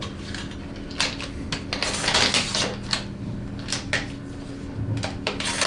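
Manfrotto Befree aluminium tripod legs being extended by hand: the flip-lock leg levers clicking open and shut and the aluminium leg sections sliding out. A longer sliding scrape comes about two seconds in, and the two sharpest clicks come near the end.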